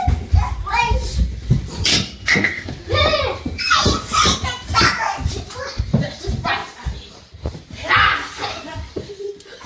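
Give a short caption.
Young children shouting and squealing as they race each other, with repeated thumps of running feet on the floor and stairs throughout.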